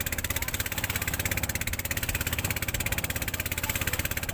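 Engine of a small wooden fishing boat running steadily under way: a fast, even putter of about twenty beats a second.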